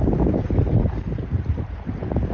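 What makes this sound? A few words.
wind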